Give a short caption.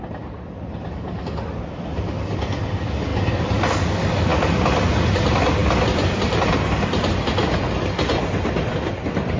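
JR Shikoku 2700 series diesel limited express train approaching, passing and running away.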